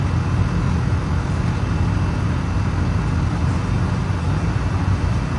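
Steady low background hum with no distinct events.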